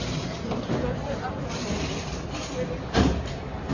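Steady rush of noise with faint voices in the background and a short, loud knock about three seconds in.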